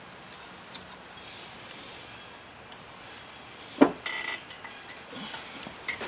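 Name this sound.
exhaust spring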